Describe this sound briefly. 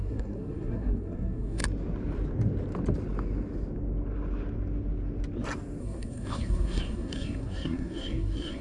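Boat engine idling with a steady low hum and a held tone.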